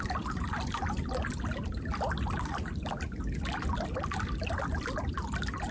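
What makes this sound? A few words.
chirp, dripping water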